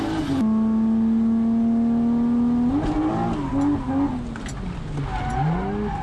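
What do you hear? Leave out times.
Car engine heard from inside the cabin, driven hard on a wet track.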